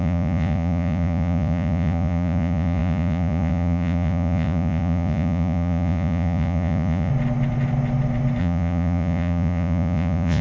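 1998 Shoptask XMTC Gold lathe-mill combo's spindle running with a steady hum while a hand file is held to the spinning part, giving faint scratches. Near the end a click and the motor hum cuts off, fading as the spindle winds down.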